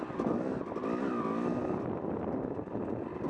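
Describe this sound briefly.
Yamaha YZ250 two-stroke dirt bike engine heard from on board, revving up and falling off again and again as the rider works the throttle and gears along the trail.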